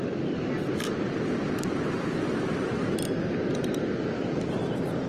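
Steady rush of water pouring over a river spillway, with a few light clicks from a spinning reel being handled.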